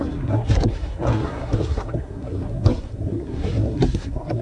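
Wind buffeting the microphone in a low, uneven rumble, with water splashing and knocking irregularly against a kayak hull.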